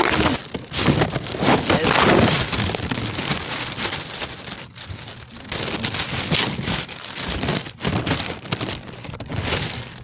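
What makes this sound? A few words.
plastic bag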